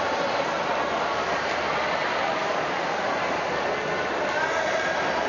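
Steady babble of many overlapping voices echoing in an indoor swimming pool hall, with no single voice standing out.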